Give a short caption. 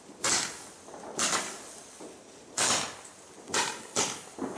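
Weco Fire-Fighter 86-shot firework battery firing single shots, about nine sharp bangs.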